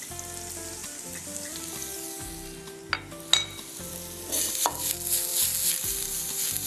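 Chopped onions sizzling in hot melted butter in a cast-iron skillet, a steady frying hiss. A few sharp metallic clinks fall around the middle as the pan is handled.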